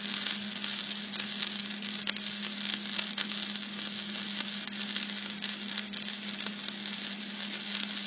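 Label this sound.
arc welder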